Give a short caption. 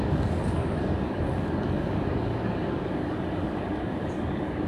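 Road noise heard from inside a moving car on a wet, slushy road: a steady rumble of tyres and engine.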